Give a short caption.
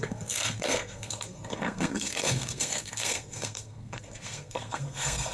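Clear plastic film crinkling and tearing as it is peeled off a small cardboard product box, in a string of sharp, irregular crackles. Later the cardboard box rustles and slides as it is opened.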